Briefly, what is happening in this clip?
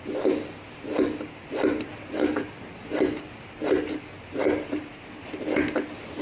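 Miniature metal cleaver chopping vegetables on a small wooden board.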